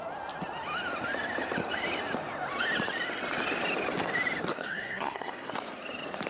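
Axial SCX10 RC crawler's brushed Novak 55-turn motor and gears whining, the pitch rising and falling with the throttle as it crawls over snow and mud. A thin, steady high whine runs over it, with scattered clicks.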